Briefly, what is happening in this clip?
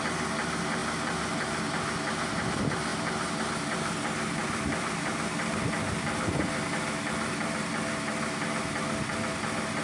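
Single-cylinder stationary engine running steadily on gas from a biomass gasifier, driving a generator by belt from its flywheel.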